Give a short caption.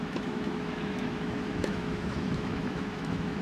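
Outdoor tennis-court ambience: a steady hum and low background murmur, with scattered sharp clicks.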